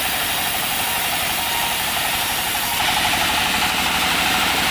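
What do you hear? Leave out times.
Band sawmill running as a teak plank is ripped through the blade: a continuous loud machine noise with a steady whine.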